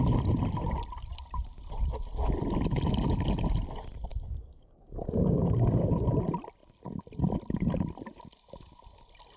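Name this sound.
water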